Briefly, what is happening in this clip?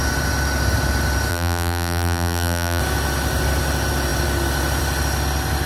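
Truck-mounted crane's diesel engine running steadily while it lowers a septic tank.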